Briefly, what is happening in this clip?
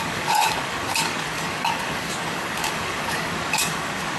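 Small metal clinks and taps at irregular intervals.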